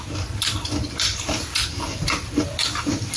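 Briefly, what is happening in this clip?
Close-up wet chewing and lip smacking as a person eats thin slices of mango.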